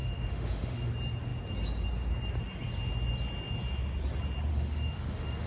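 Outdoor background noise picked up by a handheld phone while walking: a low rumble of wind and handling on the microphone, with a faint, steady high-pitched tone.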